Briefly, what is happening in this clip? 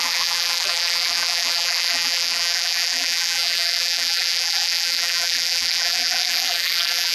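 Small toy quadcopter drone in flight: its four little electric motors and propellers buzzing steadily with a high whine. The whine shifts slightly in pitch a few times as the drone is steered.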